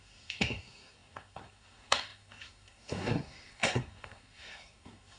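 Handling noise from a baby stroller's bassinet: a few sharp clicks and short rustles of quilted fabric and plastic-trimmed frame as hands work along its rim.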